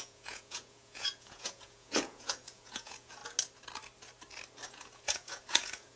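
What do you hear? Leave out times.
Tin snips cutting a 0.3 mm stainless steel sheet into a strip: a long run of short, irregular metallic snips and clicks.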